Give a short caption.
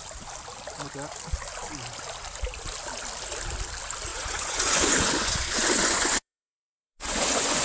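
Water sloshing and splashing as someone wades and gropes by hand for fish in shallow water, over a steady background of moving water.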